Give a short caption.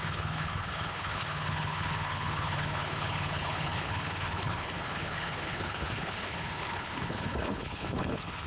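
Lawn mower engine running steadily.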